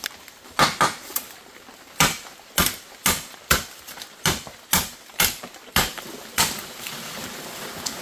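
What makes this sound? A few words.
knocking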